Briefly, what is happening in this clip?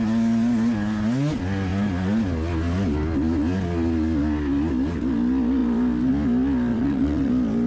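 Two-stroke enduro motorcycle engine, a GasGas EC300 TBI, being ridden with constantly changing throttle, its pitch rising and falling.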